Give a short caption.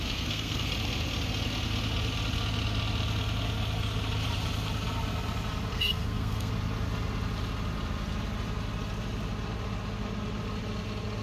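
Tanker truck's diesel engine idling steadily.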